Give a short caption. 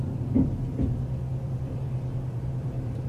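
Interior running noise of a limited express electric train: a steady hum over the rumble of the wheels, with a few short knocks.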